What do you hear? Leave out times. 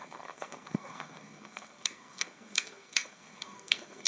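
Bracco Italiano puppy suckling at its mother's teat.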